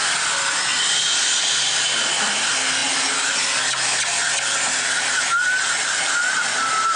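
Handheld electric hair dryer running steadily, blowing air over a wet puppy's coat, with a thin high whine that wavers slightly near the end.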